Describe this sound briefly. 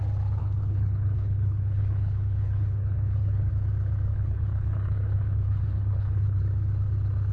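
Single-engine propeller plane's piston engine running at low ground power, heard inside the cabin as a steady low drone.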